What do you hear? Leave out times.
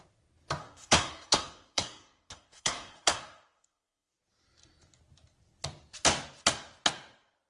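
Hand impact driver struck with a mallet to tighten the Phillips-head screws of a Triumph 650 timing cover: sharp metallic knocks in short runs of three to five blows, with a brief pause between runs as the driver moves to the next screw.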